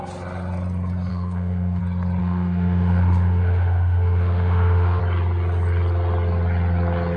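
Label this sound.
engine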